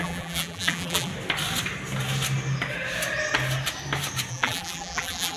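Metal putty-knife scraper scraping and tapping across a quartz countertop, a run of short, irregular scrapes.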